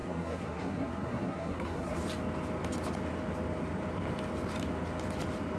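Tarot cards being handled one at a time: light slides and scattered soft clicks of card stock as each card is moved from the front of the deck to the back, over a faint steady hum.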